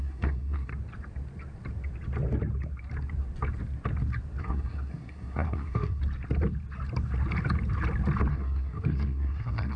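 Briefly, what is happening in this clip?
Double-bladed kayak paddle dipping and splashing in choppy sea water from a sit-on-top surf kayak, with water slapping around the hull, under a steady low rumble of wind on the microphone.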